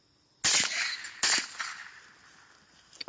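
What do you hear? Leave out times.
A .22 rifle firing three loud sharp shots.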